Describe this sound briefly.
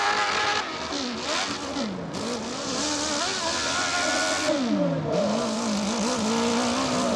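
Hill-climb dirt bike engine revving hard at full throttle, its pitch swinging up and down again and again as the rear wheel spins and grips on the steep slope.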